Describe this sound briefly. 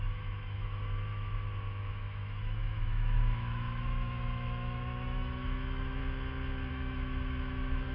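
Sport motorcycle engine running under load as it is ridden through curves.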